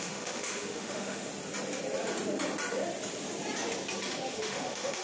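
Long metal spatulas scraping and clacking across a large round flat-top griddle as food sizzles on it, in many short strokes.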